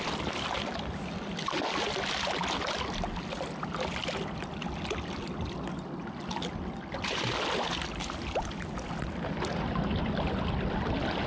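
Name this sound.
fish splashing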